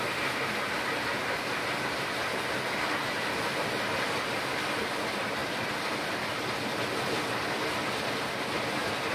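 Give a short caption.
Stone crushing plant running, its belt-driven jaw crusher breaking rock while conveyor belts carry the stone: a steady, loud mechanical din with no pauses.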